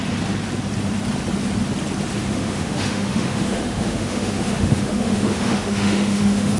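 A boat's motor running steadily with a low hum, with wind rumbling on the microphone; the sound cuts off abruptly near the end.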